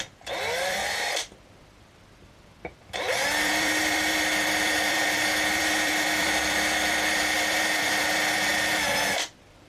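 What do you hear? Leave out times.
Power drill with a small centre drill starting a pilot hole in a centre-pop mark on a telescope's secondary mirror holder.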